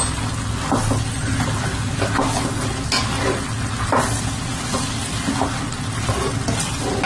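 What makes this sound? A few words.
stirring pot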